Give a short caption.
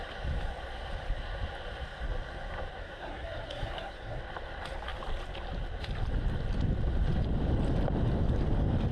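Bicycle riding over wet slush and snow.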